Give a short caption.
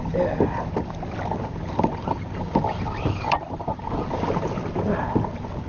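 Water slapping and knocking against the hull of a fishing kayak as a hooked shark tows it, over a steady low hum.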